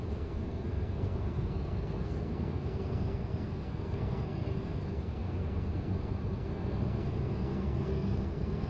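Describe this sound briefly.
Cabin sound of a MAN NG363F articulated bus under way: the diesel engine and Voith DIWA D864.5 automatic gearbox running over a steady low rumble of road and body noise.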